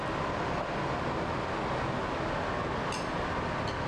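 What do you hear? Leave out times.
Steady, loud background noise with a faint constant hum, like ventilation or traffic.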